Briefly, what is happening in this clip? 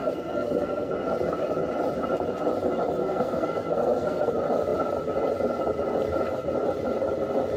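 Hand-turned stone quern grinding grain: the upper millstone rotates on the lower one in a continuous, unbroken grinding rumble, with a faint steady high tone running through it.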